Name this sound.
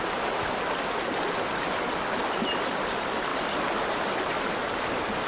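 stream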